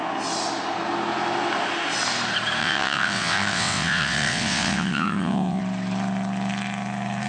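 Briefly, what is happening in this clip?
Historic rally cars driven flat out past the roadside, among them a 1978 5-litre Mercedes V8: engines held at high revs with their pitch shifting as they change gear, and tyres sliding on loose gravel.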